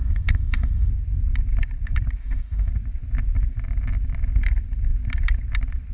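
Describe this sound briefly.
Dog sled sliding fast over packed snow: a steady low rumble of the runners and wind on the microphone.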